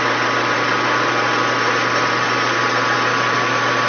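Grizzly G4003 12 x 36 gear-head lathe running steadily with the cross slide under power feed: an even whirr of motor and geared headstock with a constant hum and a thin steady whine over it.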